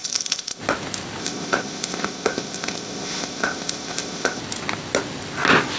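Small flush cutters snipping excess through-hole leads off the underside of a circuit board: sharp clicks about one a second, with a louder knock near the end. Brief rustling of handling comes first.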